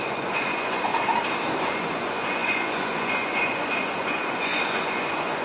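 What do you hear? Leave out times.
Overhead conveyor carrying stemmed wine glasses on a glassware production line, running with a steady hiss and several high whining tones that swell and fade, plus a few light ticks.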